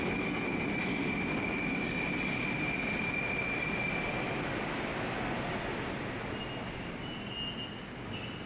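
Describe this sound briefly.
A Moscow metro 81-765 train pulls into the station and brakes.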